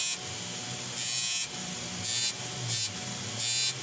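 Bench grinder motor humming steadily with a buffing wheel spinning, as a small steel ball-peen hammer head is pressed against the wheel in about six short hissing bursts to polish it.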